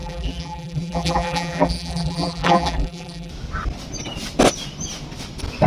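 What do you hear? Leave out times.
Kitchen knife cutting a dragon fruit and knocking on a wooden chopping board: a few sharp knocks.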